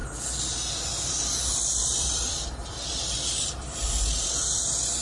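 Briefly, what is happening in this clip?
Tiny micro RC car's electric motor and gears whirring with a high hiss.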